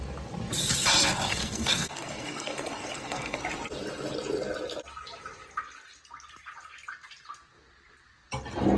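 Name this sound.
toilet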